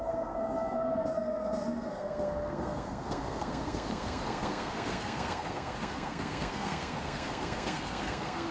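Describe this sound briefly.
Indian Railways electric locomotive hauling a freight train of covered box wagons.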